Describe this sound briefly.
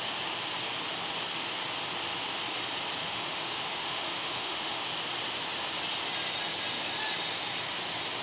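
Heavy rain falling steadily, a continuous, even rush of downpour.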